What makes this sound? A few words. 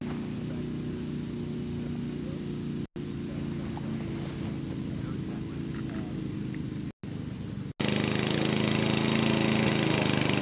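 lawn mower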